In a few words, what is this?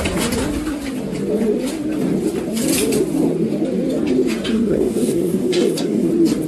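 pigeon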